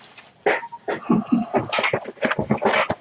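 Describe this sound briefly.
Trading-card packs being torn open and the cards handled.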